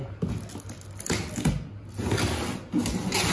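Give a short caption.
Cardboard box being opened by hand: packing tape cut and ripped, and cardboard scraping and rustling in irregular bursts. A few knocks on the box follow.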